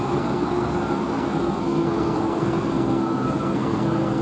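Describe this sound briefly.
UD Quester CKE 250 truck's GH8E diesel engine running as the truck pulls away, a steady engine note.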